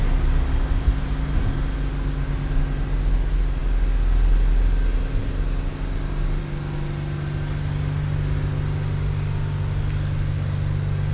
grosse klimalüftung unter holzüberdachung nahe dem zentralen city parkplatz
fieldrecordings international: social ambiences/ listen to the people - in & outdoor nearfield recordings